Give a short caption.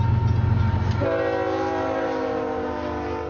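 Union Pacific diesel freight locomotive approaching and passing. Its engine rumble builds.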